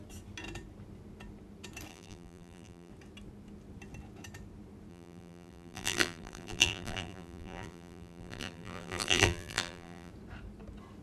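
A small racing quadcopter being handled and turned over: scattered light clicks, knocks and rustles of its carbon-fibre frame, plastic propellers and 3D-printed camera mount, busiest in two short spells a little past halfway and again a few seconds later.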